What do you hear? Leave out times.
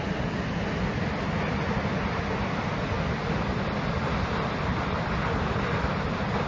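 Steady roar of the Düden waterfall, about 33 m high, falling off a sea cliff into the sea, with no let-up.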